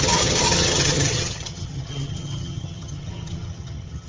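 Sewing machine stitching, running for about the first second and a half and then stopping.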